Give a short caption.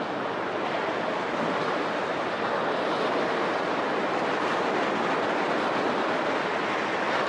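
Steady rushing noise of wind and harbour water, with no engine, horn or other distinct sound standing out.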